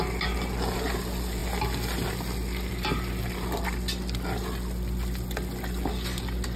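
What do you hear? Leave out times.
Wooden spoon stirring beef chunks in a stainless steel pot, with a light sizzle as the meat starts to fry and scattered knocks of the spoon against the pot.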